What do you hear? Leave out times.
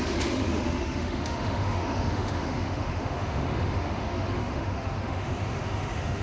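Street traffic noise: a steady low rumble of passing vehicles.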